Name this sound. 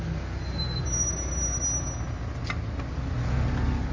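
vehicle engine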